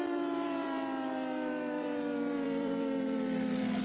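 Civil-defence-style warning siren sounding for a tornado warning: one long wail sliding slowly down in pitch.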